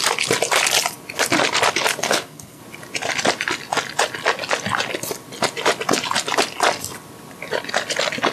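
Clear plastic bottle crinkled and tapped by hand close to the microphone, in three runs of crackling clicks with short pauses between them.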